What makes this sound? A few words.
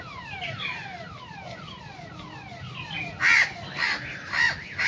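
parakeet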